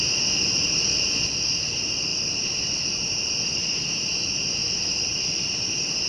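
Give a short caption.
A chorus of night insects, crickets among them, trilling without a break in two steady high-pitched layers, one above the other.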